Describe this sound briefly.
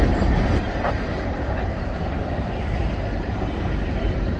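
Freight cars (covered hoppers, a flatcar and a gondola) rolling past close by: a steady rumble and clatter of steel wheels on rail, with a few short squeals.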